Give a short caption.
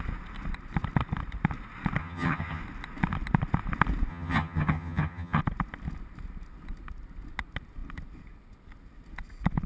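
Wooden dog sled being pulled over a snowy trail: a steady scraping hiss from the runners on snow, with frequent knocks and rattles as it bumps along.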